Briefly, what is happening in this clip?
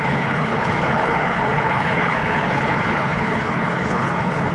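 A steady, unbroken droning rumble at an even level, with a faint hum running through it.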